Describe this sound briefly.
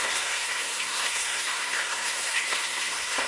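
Beef roast searing in avocado oil in an Instant Pot's stainless inner pot on sauté mode: a steady sizzle with scattered pops and crackles.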